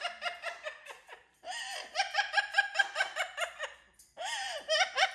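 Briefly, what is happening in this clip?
Amazon parrot mimicking human laughter: three runs of rapid 'ha-ha-ha', each starting loud and fading away.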